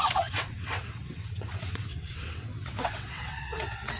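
Kid goat feeding in a pile of dry sugarcane leaves: scattered crunches and rustles of the dry stalks, a few sharp clicks among them. A faint drawn-out animal call comes in about three seconds in.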